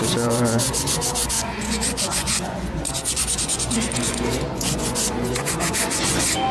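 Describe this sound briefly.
Hand nail file rasping back and forth on long stiletto acrylic nails in rapid, steady strokes, shaping them.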